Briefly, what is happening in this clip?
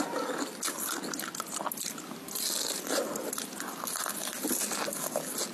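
Close-miked biting and chewing of crispy fried shrimp coated in chili sambal, eaten with rice by hand. An irregular run of crisp crunches with chewing between them.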